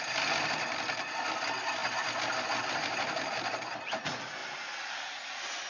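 Electric drill driving a hole saw through a metal panel: a steady grinding whir of the teeth biting the metal. There are a couple of sharp knocks about four seconds in, and the sound eases a little near the end.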